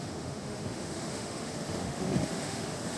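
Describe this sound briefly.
Heavy surf breaking and washing along a concrete seawall.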